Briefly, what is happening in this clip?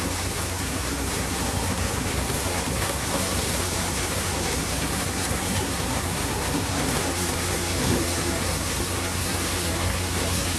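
Tractor-driven Dasmesh paddy thresher running steadily under load as paddy is fed in, a continuous deep hum from the drum and fans under a constant rushing noise.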